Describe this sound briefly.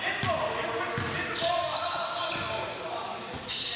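Basketball game sounds in a gym hall: the ball bouncing on the hardwood floor and players' voices calling out on court.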